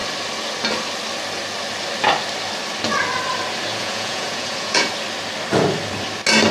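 Meat and bones being added to a pot of frying masala: a steady sizzle broken by about seven sharp clatters and splats as pieces drop in, the loudest about four and a half seconds in and near the end.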